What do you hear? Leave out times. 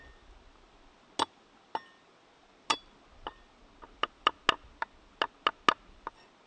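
Kitchen knife striking a wooden chopping board while garlic is cut: a few sharp single knocks.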